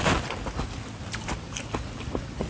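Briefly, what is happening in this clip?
Close-miked wet chewing and lip smacking of a mouthful of raw beef liver, many short clicks.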